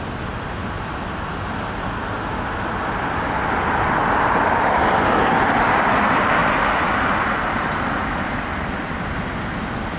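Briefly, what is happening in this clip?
A car passes close by.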